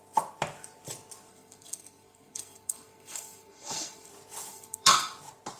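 Dough being kneaded by hand in a stainless-steel plate: irregular knocks and taps against the steel, then a few longer rubbing swishes, the loudest one just before the end.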